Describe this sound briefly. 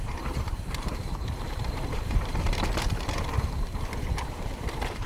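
Mountain bike descending a dirt trail at speed: a steady low rumble of the tyres on packed dirt, with frequent short clicks, knocks and rattles from the bike as it runs over bumps.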